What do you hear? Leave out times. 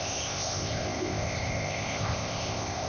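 Busy road traffic passing close by.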